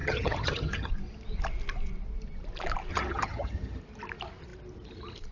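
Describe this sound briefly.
Kayak paddle strokes splashing and dripping in the river.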